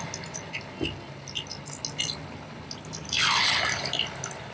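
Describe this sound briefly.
Battered jackfruit pieces deep-frying in hot oil, a steady sizzle peppered with small crackles and pops.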